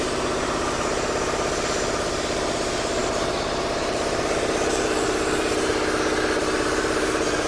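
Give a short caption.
Vulcan computerized plasma cutting table cutting sheet metal: the torch arc gives a steady hiss.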